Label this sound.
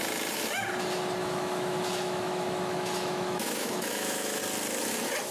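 machine hum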